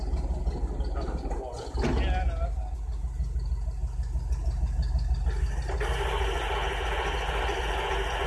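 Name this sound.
truck engine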